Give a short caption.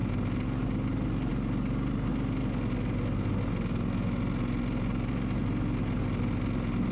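Cub Cadet XT1 ST54 riding lawn mower running steadily under load while mowing tall, thick grass and weeds. Its engine note wavers slightly in pitch now and then.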